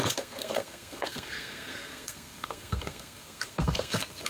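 Small clicks and taps of makeup items being handled, scattered at first, then a quick cluster of sharper clicks with a couple of soft thumps near the end.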